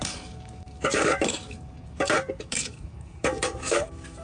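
A run of sharp clinks and knocks from metal cookware being handled, with several close together about a second in and again near the end.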